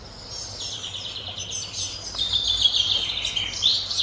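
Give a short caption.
Birds chirping and singing outdoors, many short overlapping calls throughout.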